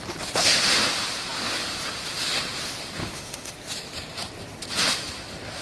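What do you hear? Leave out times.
Dry fallen leaves crunching and rustling as children jump and roll in a leaf pile.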